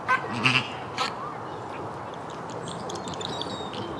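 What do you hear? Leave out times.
A flock of Chilean flamingos calling: scattered groups of short honking calls.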